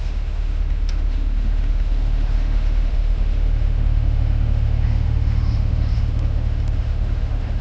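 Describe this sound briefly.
A car engine idling.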